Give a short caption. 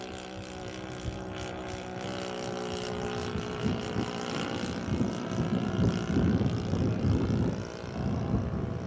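Saito FA-62 four-stroke glow engine of a Seagull Decathlon 40 RC model airplane in flight, spinning a 13x6 propeller: a steady drone whose pitch drifts up and down as the plane moves across the sky.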